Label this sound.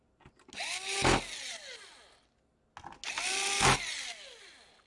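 cordless drill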